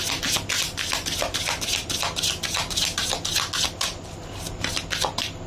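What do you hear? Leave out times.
A tarot deck shuffled by hand.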